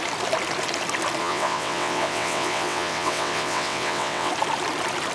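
River water flowing over rocks in shallow riffles, a steady wash with many small bubbling pops.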